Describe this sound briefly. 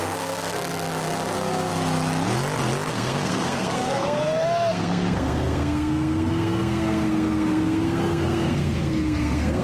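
Off-road race trucks, a Ford F-100 prerunner and a Ford Ranger, running flat out on a dirt track: engines revving hard, their pitch climbing and falling again and again through the gear changes.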